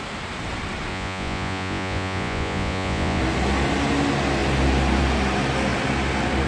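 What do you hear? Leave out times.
Steady rain hissing on a city street.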